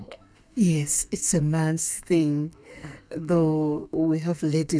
Residence of Chiefteness Mwenda, Chikankata, Zambia - Belonging comes natural with the sound of the drums from the Valley…
Chiefteness Mwenda was a baby girl of three at the time of the forced removal; but her father came from the valley, and the memory of the forced removal and resettlement of the Tonga people and, of the Tonga culture and tradition was very much present in the family when Eli Mwiinga was growing up... in this part of the interview, i encourage Chiefteness Mwenda to tell us a little more what the presence of this history means to her...
the entire interview with the Chiefteness is archived here: